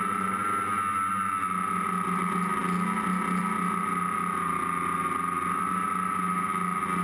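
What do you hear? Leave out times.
Tricopter's three electric motors and propellers whining steadily in flight, heard close up from the camera mounted on it, the pitch wavering slightly as the throttle changes.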